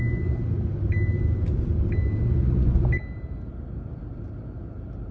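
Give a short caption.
Car cabin noise while driving in a storm: a steady low rumble of engine and road.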